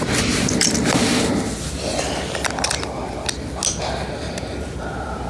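Plastic LEGO pieces being handled: a soft rustle with a run of sharp little clicks and clacks, the loudest about three and a half seconds in.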